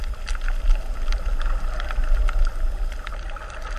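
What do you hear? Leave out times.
Underwater surge churning against a reef, heard from inside a GoPro's waterproof housing: a steady low rumble under constant clicking and crackling of bubbles.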